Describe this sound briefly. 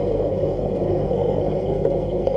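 Marine aquarium equipment running steadily: pump hum under a continuous wash of water gurgling and bubbling.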